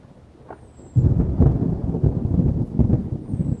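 Thunder that sets in suddenly about a second in and rolls on as a deep rumble with repeated cracks, the sound of a storm breaking.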